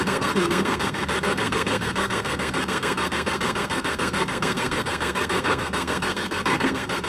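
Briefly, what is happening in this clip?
Spirit box scanning through radio stations: a steady hiss of static chopped by fast, even ticking, with brief snatches of broadcast voices.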